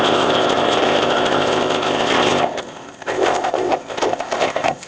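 Electric sewing machine stitching steadily at speed through a paper-pieced stack of fabric strips, stopping abruptly about two and a half seconds in. A few short, quieter machine sounds with a steady hum follow a second later.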